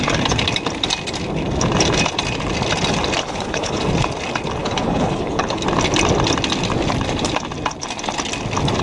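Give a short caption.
Mountain bike riding downhill over a loose, rocky gravel trail: tyres crunching on stones and the bike rattling with many short, sharp knocks, over a steady low rush.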